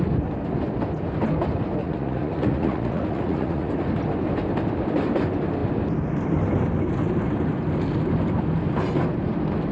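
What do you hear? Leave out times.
Narrow-gauge steam locomotive's whistle blowing for a level crossing: two long, steady blasts on one note.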